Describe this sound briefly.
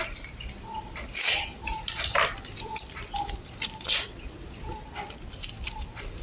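Kitchen knife chopping curry leaves on a plastic cutting board.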